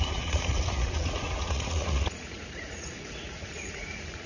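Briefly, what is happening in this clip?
Outdoor forest ambience with birds calling in short, fast trills.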